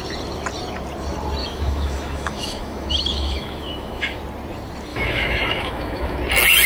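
Scattered faint bird chirps over a low, steady rumble of wind or handling on the microphone, with one louder brief animal-like call near the end.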